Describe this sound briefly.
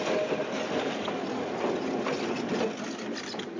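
Passenger cars of a train rolling past close by: a steady rumble of wheels on rail with many sharp clicks over the joints.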